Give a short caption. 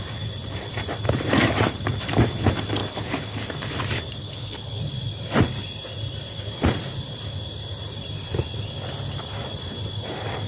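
Scattered light clicks and rustles of someone moving about a forest campsite.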